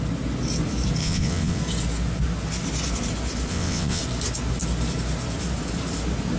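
Steady low rumble in the background, with scattered light clicks and scrapes from a small brush and fingers working stripping gel over a small model truck chassis.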